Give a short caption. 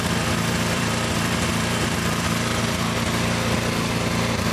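Toro TimeMaster walk-behind mower's small gas engine running steadily at full speed.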